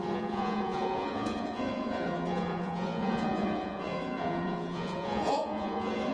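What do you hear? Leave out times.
Church bells in change ringing, heard from the ringing chamber below the bells: a ring of tower bells rung full circle from ropes, striking one after another in a continuous, even sequence, each stroke ringing on into the next.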